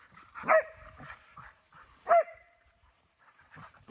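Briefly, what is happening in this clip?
Dog barking during chase play.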